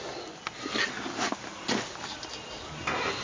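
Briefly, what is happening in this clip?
Handling noise from wiring being moved by hand under a pickup's dashboard: soft rustles and small clicks.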